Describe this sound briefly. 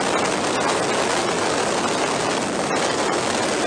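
Steady rush of wind buffeting the microphone, mixed with engine and road noise, from a motorcycle at highway speed.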